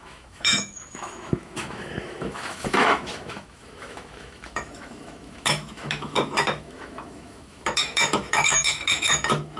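Steel clinks and rattles from a milling-machine collet chuck as an end mill is seated in the collet and the collet nut is tightened with a spanner. There are a few single ringing clinks, then a quick run of them near the end.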